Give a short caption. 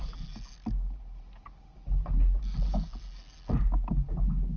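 Wind buffeting the microphone of a kayak-mounted camera, in gusts.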